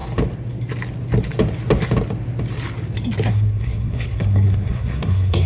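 A utensil stirring and scraping shredded chicken with diced green chilies in a stainless-steel pot, with irregular clicks of metal against the pot's side. A low steady hum runs underneath.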